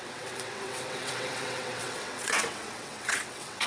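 Crafting handling sounds from a glue bottle and paper card on a cutting mat: a quiet stretch, then three short taps in the second half, the first the loudest.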